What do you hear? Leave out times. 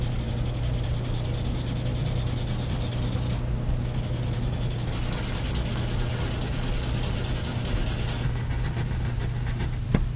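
Pencil scratching across drawing paper.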